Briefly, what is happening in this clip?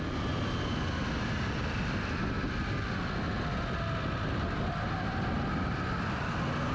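Yamaha YZF-R1M's inline-four engine running under way.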